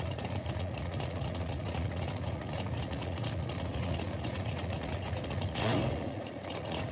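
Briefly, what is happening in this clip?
Top Sportsman drag car's engine idling with a steady low lumpy note as it creeps forward.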